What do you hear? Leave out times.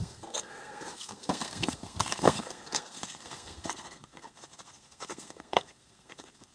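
A sheet of paper rustling and crinkling as it is handled, with scattered light clicks and taps, including a micrometer set down on the cylinder barrel.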